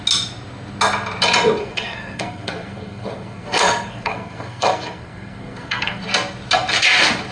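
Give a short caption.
Hand ratchet wrench clicking in short irregular runs, with metal tool clinks, as bolts are tightened to secure the engine block to its stand.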